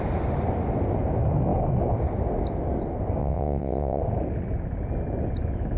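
Motorcycle riding at highway speed: a steady engine rumble under heavy wind rush on the microphone.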